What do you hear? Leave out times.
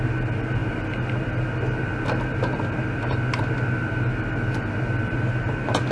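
Small ultrasonic cleaner running with an ultrasonic probe dipped in its water. There is a steady low hum and a steady high whine, with a few sharp ticks scattered through.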